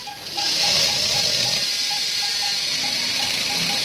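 Cranial drill running steadily as it bores a burr hole through the skull, a loud high-pitched hiss that dips briefly near the start. A short beep repeats about three times a second alongside it.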